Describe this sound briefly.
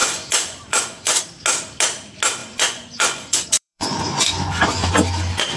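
Hammer blows on a red-hot steel sword blade on a steel anvil, forging the blade.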